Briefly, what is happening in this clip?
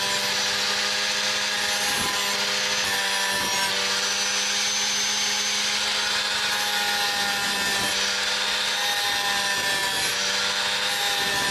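Electric angle grinder with an abrasive disc grinding a steel knife blade forged from bearing steel: a steady motor whine under a harsh, continuous grinding hiss.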